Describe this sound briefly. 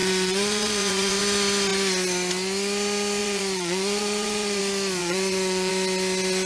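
The 35 hp gas engine of a Cook's 3238 hydraulic band sawmill running at a steady speed while the mill saws.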